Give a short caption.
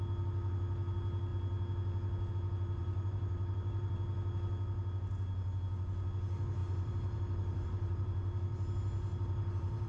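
EMD SD40-3 diesel-electric locomotive running under way, its turbocharged 16-cylinder two-stroke diesel giving a steady low drone with higher steady whining tones.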